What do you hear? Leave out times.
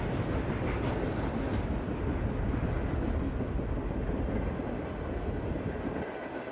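Freight cars of a long CSX freight train rolling past close by: a continuous rumble and rattle of steel wheels on the rails, with clickety-clack over the rail joints.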